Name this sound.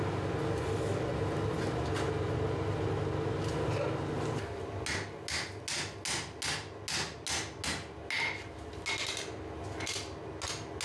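hammer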